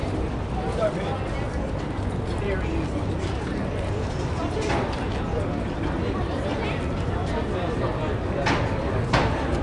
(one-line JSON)
{"title": "neoscenes: The Rocks street fair", "latitude": "-33.86", "longitude": "151.21", "altitude": "22", "timezone": "Australia/NSW"}